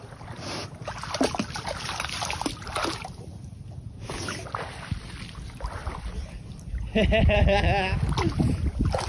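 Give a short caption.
Shallow canal water sloshing and splashing as a person wades through it working a net, with wind gusting on the microphone.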